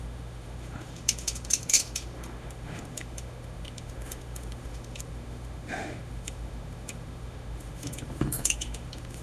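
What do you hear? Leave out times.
Small metal clicks and short rattles of a pin-tumbler lock cylinder being taken apart by hand, a follower pushed through as the plug is drawn out.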